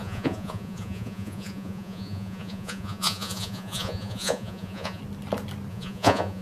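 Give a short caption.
Close-up crunching and chewing of chilli-cooked rhino beetles, with irregular sharp cracks as the hard beetle shells break.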